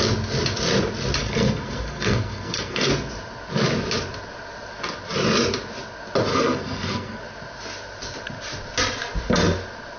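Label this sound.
bread knife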